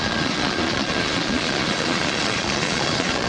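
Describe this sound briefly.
Empty rock-train gondola cars rolling past, their steel wheels on the rails making a steady, loud clickety-clack, with a faint steady high ring over the rumble.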